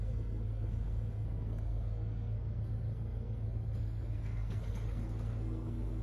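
A Scania K230UB single-deck bus's rear diesel engine and drivetrain, heard from inside the cabin while the bus is under way: a steady, loud low drone. A higher steady hum joins about five seconds in.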